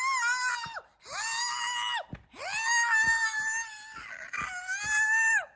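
A person screaming: four long, high-pitched held screams of about a second each, with short breaks between.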